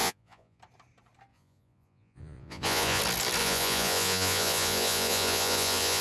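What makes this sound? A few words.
power tool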